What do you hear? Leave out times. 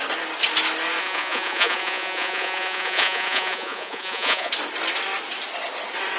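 Subaru Impreza WRX STI N12b rally car's turbocharged flat-four engine, heard from inside the cabin, pulling away hard from a standstill and accelerating through the gears. Its pitch climbs and drops back with each upshift.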